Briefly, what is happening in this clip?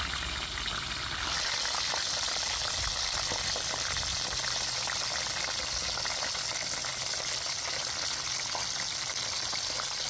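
Food sizzling as it cooks.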